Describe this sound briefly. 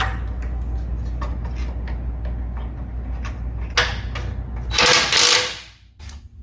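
Light metallic clicks and clinks of bolts and brackets being handled.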